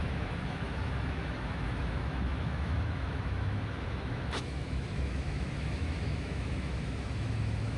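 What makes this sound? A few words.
traffic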